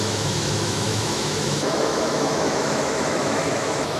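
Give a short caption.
Steady rushing kitchen background noise, like a fan or exhaust.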